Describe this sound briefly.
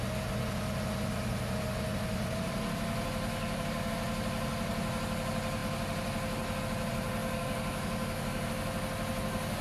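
A 305 V8 marine inboard engine running steadily on a test run.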